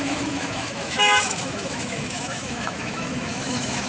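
A vehicle horn honks once, briefly, about a second in, over the steady noise of street traffic and people's voices.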